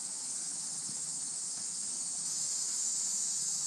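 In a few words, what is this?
hiss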